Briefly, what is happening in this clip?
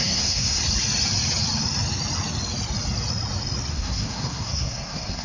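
Traxxas Alias mini quadcopter's rotors whining as it climbs away into the air, the pitch wavering with the throttle and slowly growing fainter. Wind rumbles on the microphone underneath.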